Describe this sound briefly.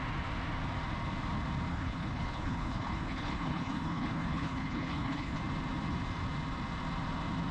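Sur Ron Light Bee electric dirt bike riding at a steady speed: a constant high electric-drive whine over a loud low rumble.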